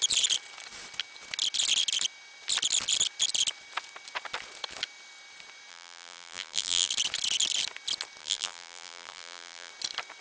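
Short bursts of light metallic clicking and rattling, several in a row with pauses between, from small screws being dropped into the bottom cover of a BB-filled weight shell and driven in with a screwdriver.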